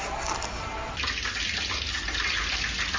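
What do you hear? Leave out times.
Battered chicken pieces deep-frying in a wok of hot oil.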